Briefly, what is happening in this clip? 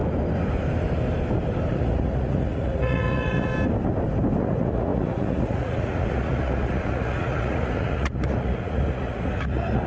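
Wind and engine noise of a motorcycle riding in traffic, recorded on a helmet camera.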